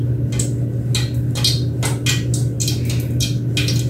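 Breadcrumbs and crushed appalam (papad) crackling and crunching under a hand as a rice ball is rolled and pressed in them, a run of soft, irregular crackles.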